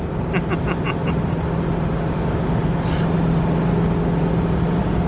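Steady engine hum and tyre road noise inside the cabin of a Mitsubishi car driving at a constant speed.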